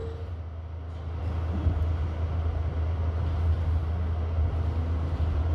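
R68 subway train pulling out of the station, heard from inside the car: the second note of the door chime dies away in the first moment, then a low rumble builds as the train picks up speed, louder from about one and a half seconds in, with a faint rising whine near the end.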